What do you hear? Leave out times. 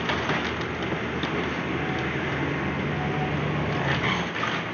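Excavator demolishing a building: its diesel engine runs steadily under a mix of cracking and crunching debris.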